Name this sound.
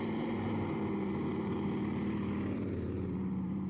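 car engine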